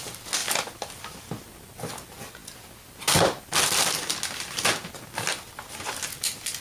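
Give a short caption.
Clear plastic release film being peeled back from a sticky diamond-painting canvas, crinkling and crackling in short irregular spurts.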